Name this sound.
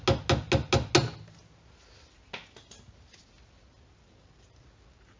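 screwdriver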